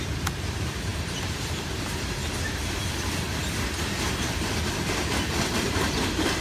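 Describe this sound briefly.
Freight train cars rolling past on the track: a steady rumble of steel wheels on rail.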